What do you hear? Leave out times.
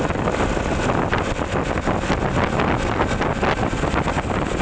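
Steady wind noise on the microphone with the engine and tyre noise of a motor scooter cruising at road speed.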